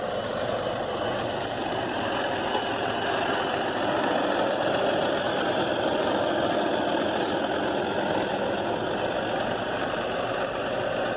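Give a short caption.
Scania P94D220 truck's diesel engine idling steadily.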